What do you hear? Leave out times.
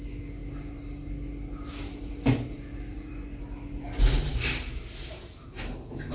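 A Mitsubishi hydraulic elevator runs with a steady low hum.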